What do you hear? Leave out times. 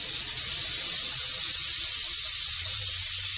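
Water jet from a hose spraying against the tracks and metal body of a combine harvester.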